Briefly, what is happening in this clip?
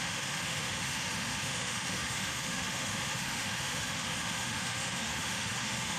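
Electric food processor running steadily at an even level, its blade grinding raw chicken, potato, onion and garlic with flour and egg into a paste.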